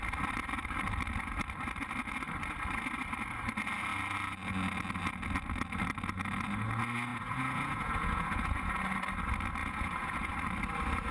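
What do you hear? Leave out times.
Open-wheel formula race car's engine running hard on track, heard from an onboard camera by the driver's helmet with a constant rushing noise.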